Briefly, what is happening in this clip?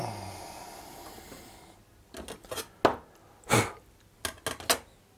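Hand tools and copper wire handled on a workbench: a sharp click.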